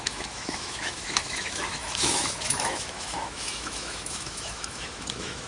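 Dogs playing, one dog giving a short cry a little over one and a half seconds in, among a few light clicks and knocks.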